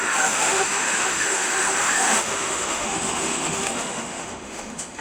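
Schulz FSB16 bench drill press running and drilling into wood; the cutting noise eases about halfway through, and the machine's sound fades away near the end.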